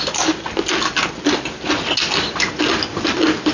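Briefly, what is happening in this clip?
Eating sounds at a table: utensils clicking and scraping against dishes in a dense, irregular run of small clicks, along with chewing.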